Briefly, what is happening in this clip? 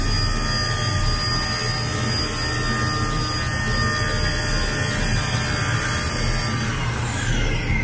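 XK K110 micro RC helicopter's electric motors and rotor giving a steady high whine in flight.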